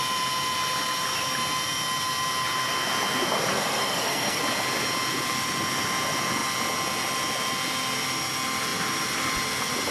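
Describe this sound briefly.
Electric-driven SNIK chainsaw mill sawing lengthwise through a birch log.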